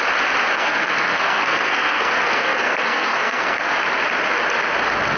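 Large crowd applauding steadily, many hands clapping at once, easing slightly near the end.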